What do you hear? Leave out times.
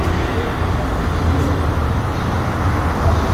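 Steady city street traffic noise: a continuous low rumble of vehicles on a downtown street.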